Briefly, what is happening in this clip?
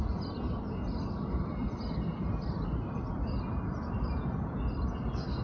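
Outdoor ambience: small birds chirping on and off over a steady low rumble.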